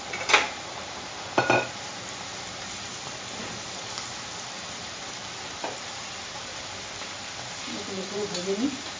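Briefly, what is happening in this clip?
Spice-and-flour-coated okra slivers deep-frying in hot oil in an aluminium kadai.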